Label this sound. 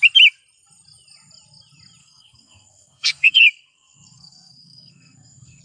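bulbul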